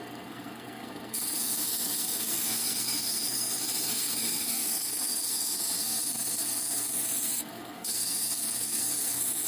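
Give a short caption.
A 3000-grit diamond wheel on a water-fed cabbing machine, with a tiger eye cabochon on a dop stick held against it: a steady wet, hissing grind over a low machine hum.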